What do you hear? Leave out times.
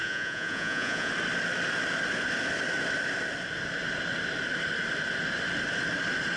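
Enduro motorcycle engine running under way, heard from the rider's helmet.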